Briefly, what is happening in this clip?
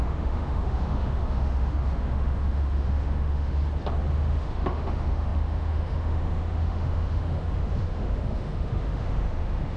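Steady low rumble of road traffic with cars standing idle.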